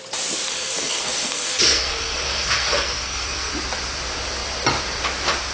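Gravity-feed paint spray gun hissing with air as primer is sprayed. It cuts off with a click about one and a half seconds in, and a low hum and a few faint clicks follow.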